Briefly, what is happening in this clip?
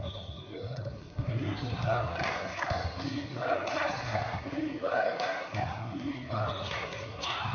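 Basketball game in a sports hall: the ball bouncing on the wooden court as play goes on, with players' voices calling and the hall's echo.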